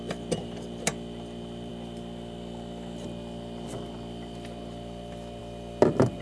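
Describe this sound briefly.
Irregular small metallic clicks and clatter of tools and parts being handled during reassembly of a propane water heater's igniter and burner. They sound over a steady low hum of several tones.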